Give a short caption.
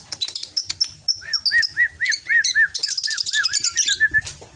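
Young drongo singing.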